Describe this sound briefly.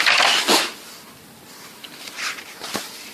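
Pages and cover of a large hardcover comic book being handled and turned by hand.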